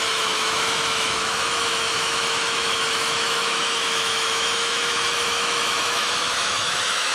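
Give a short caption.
Handheld electric die grinder with a carving burr running steadily and cutting into wood: a constant whine over the hiss of the burr on the wood.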